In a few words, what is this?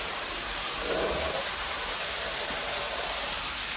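squeegee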